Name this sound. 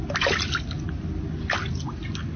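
water splashing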